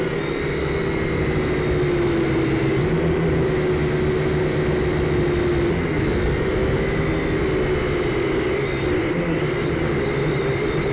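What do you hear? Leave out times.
Syma X5C quadcopter's small brushed electric motors and propellers whining, heard close up through the drone's own onboard camera.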